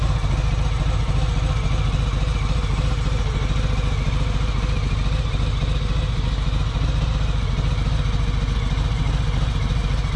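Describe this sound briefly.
A steady insect drone with scattered bird chirps.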